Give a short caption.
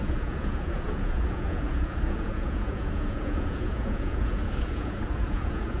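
Busy city street ambience.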